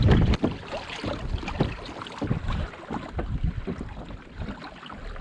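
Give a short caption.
Wind buffeting the microphone over water splashing and slapping against the hull of a sailing kayak under way, in uneven gusts.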